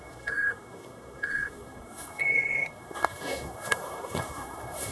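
Apple Watch workout countdown: two short beeps about a second apart, then one longer, higher beep as the walk workout starts. After that, a few scattered footsteps and clicks.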